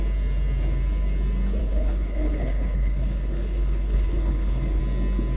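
Cordless electric hair clipper running with a steady, even buzz as it cuts short hair at the side of the head.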